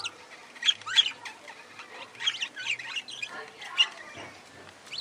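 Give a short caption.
A flock of budgerigars chirping and chattering.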